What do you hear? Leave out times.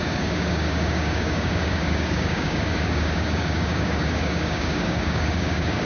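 Diesel engines of a passenger train standing at a station platform, idling with a steady low hum.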